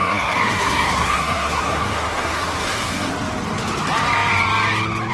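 Car tyres squealing under hard acceleration and cornering, over a steady engine rumble. One wavering squeal lasts about two and a half seconds, and a second starts about four seconds in.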